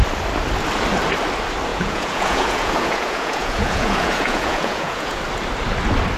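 Steady wash of surf and wind on a shell-and-gravel beach, with wind buffeting the microphone right at the start. Two faint, brief high tones sound about a second in and again about four seconds in.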